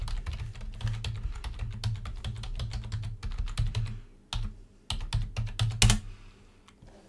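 Typing on a computer keyboard: quick runs of key clicks with a short pause about five seconds in, and one louder knock shortly after.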